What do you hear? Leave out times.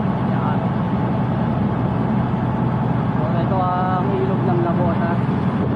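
Engine of a motorized bangka running steadily.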